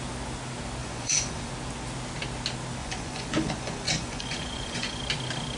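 Small hard parts of a statue being handled and fitted together: one sharp click a little under one and a half seconds in, then scattered light ticks and taps.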